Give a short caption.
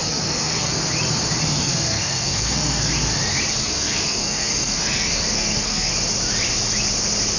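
Cicadas singing in a steady, high-pitched chorus, with a shallow stream flowing over rock beneath it.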